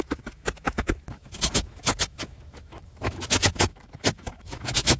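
Short bursts of rapid clicking and rattling, three or four bursts a second or so apart: a DeWalt cordless impact driver running screws into a roof grab handle.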